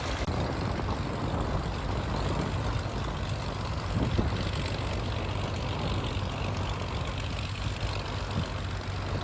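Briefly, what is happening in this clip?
Twin-engine Beechcraft Baron's piston engines idling steadily with the propellers turning.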